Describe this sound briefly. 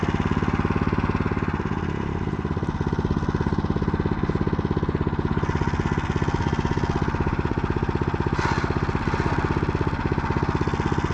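Engine of a Motor Sich machine running steadily under way.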